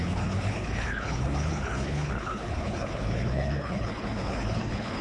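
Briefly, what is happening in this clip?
Engines of a tracked rice combine harvester and a towing truck running under load, revs rising and falling, as the combine is dragged out of deep mud. A steady high-pitched whine carries on over the engine noise.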